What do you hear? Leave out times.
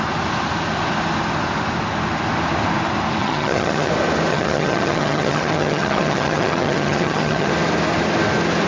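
Claas Lexion 8800 combine harvester running while harvesting wheat: a steady engine drone under dense machinery noise from the header and threshing.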